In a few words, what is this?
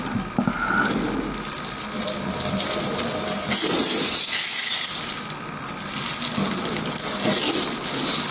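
palette knife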